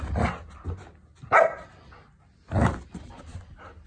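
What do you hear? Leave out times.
Bernedoodle puppy barking in play.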